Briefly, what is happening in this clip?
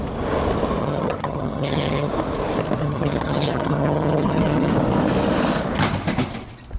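BMX bike wheels rolling over rough concrete, with many sharp knocks and clatters as the bike lands and hits the ground and ledges during street tricks.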